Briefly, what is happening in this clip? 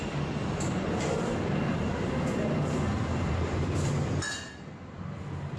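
Beer running under pressure through an automatic bottle filler into a glass bottle, a steady rushing and gurgling flow.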